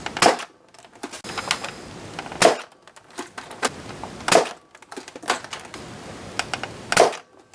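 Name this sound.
dart blaster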